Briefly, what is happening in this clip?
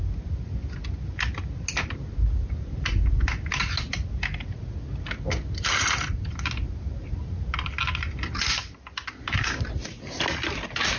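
Die-cast metal toy cars being handled: a scatter of small, sharp clicks and clinks of metal and plastic.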